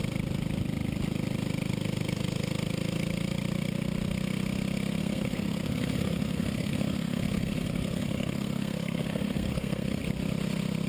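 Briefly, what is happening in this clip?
Racing go-kart engine heard from on board, running hard and steady at speed.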